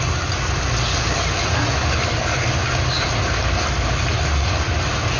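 Steady sizzling of a mashed seeded-banana curry frying in oil in a stone pot, over a steady low rumble. It begins after a brief silence.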